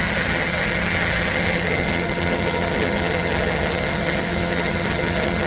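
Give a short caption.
Steady hum of an MD600N helicopter climbing out after lift-off, heard muffled through the cockpit intercom feed, with a few faint clicks.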